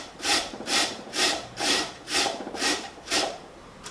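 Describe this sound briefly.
Raw potato being grated on a stainless steel box grater into a metal bowl.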